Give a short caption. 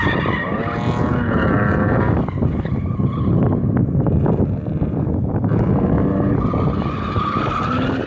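BMW drift cars sliding: engines revving hard in repeated rising surges, and tyres squealing in long, drawn-out slides.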